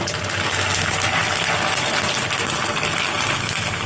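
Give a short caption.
A rice papad deep-frying in a kadai of hot oil.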